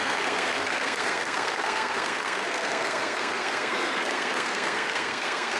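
Large crowd applauding, steady even clapping that holds at one level.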